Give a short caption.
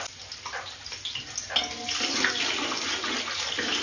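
Hot oil in a steel pot sizzling loudly as ingredients hit it: the sizzle starts suddenly, right after a sharp click.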